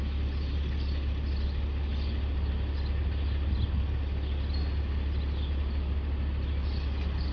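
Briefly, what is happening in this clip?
A steady low outdoor rumble with no gusting, with faint high chirps scattered through it.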